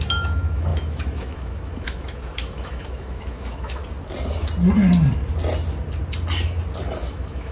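Close-up eating sounds: chewing on crispy fried chicken, slurping of spicy carbonara buldak noodles, and scattered clicks of chopsticks on bowls, over a low steady hum. About four and a half seconds in, a short hummed 'mm' rises and falls, the loudest moment.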